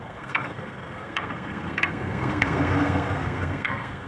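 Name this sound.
socket driver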